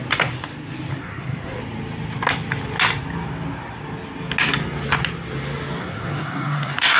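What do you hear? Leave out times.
Irregular sharp clicks and knocks of a Bosch GSB 550 corded impact drill and its power cord being handled and set down on a hard floor. No motor is running.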